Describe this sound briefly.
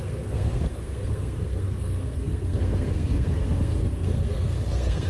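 Moving road vehicle: a steady low rumble of engine and road noise.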